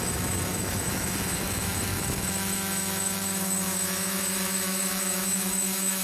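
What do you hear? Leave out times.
DJI F-550 hexacopter's electric motors and Graupner e-props buzzing in flight, heard from a camera mounted on the frame.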